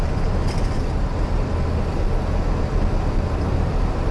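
Heavy truck's common-rail diesel engine and road noise heard from inside the cab while driving at a steady speed: an even, loud low drone.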